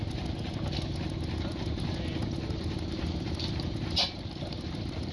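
Vintage horizontal single-cylinder stationary engine running steadily with a low rhythmic chug, with a sharp click about three and a half seconds in.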